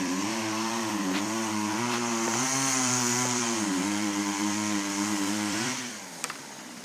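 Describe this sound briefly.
Chainsaw engine running at high speed, its pitch dipping and recovering as the chain bogs under load in the cut through a poplar trunk.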